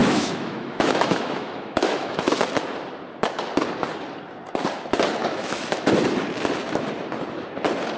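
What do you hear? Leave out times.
A dense, unbroken barrage of consumer fireworks and firecrackers going off all around, sharp bangs and cracks overlapping one another.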